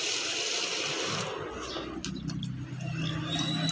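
Fertilizer solution poured from a plastic scoop onto the soil, a steady splashing hiss that stops about one and a half seconds in. After it a low steady hum and a single click.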